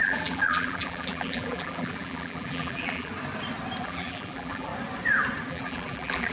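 Small bird chirping: short, quick falling chirps, a pair about half a second in and more near the end. A single sharp tap, a knife meeting the wooden cutting board, comes just before the chirps near the end.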